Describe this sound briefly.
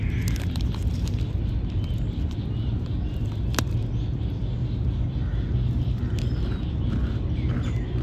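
Outdoor background ambience: a steady low rumble with scattered short bird chirps and a few isolated clicks.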